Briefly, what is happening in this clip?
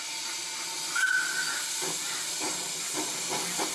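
Narrow-gauge Hunslet saddle-tank steam locomotive.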